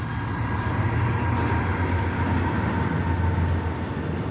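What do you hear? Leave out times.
Container freight train passing close by.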